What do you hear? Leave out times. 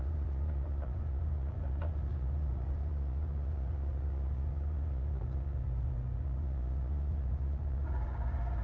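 Motor grader's diesel engine running steadily at constant speed while spreading stone.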